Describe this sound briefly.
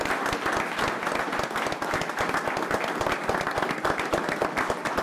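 A roomful of people applauding, a dense, steady patter of many hands clapping.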